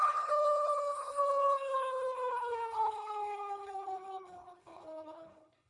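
A single long howl that swoops up in pitch at the start, then holds and slowly falls for about six seconds before breaking off near the end.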